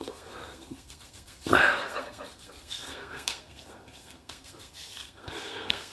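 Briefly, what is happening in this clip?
Hands rubbing moisturising cream into the face and neck.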